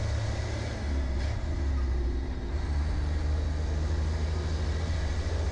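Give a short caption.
The Nissan PF6TB 12.5-litre turbocharged intercooled diesel of a Nissan Diesel KG48U truck crane running under way, a loud steady low engine note whose depth drops and comes back a few times.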